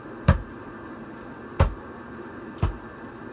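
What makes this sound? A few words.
thumps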